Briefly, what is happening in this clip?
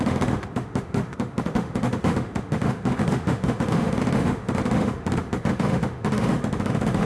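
Fireworks: a dense, very loud barrage of festival rockets and firecrackers going off, bangs and cracks so rapid that they run together without a break.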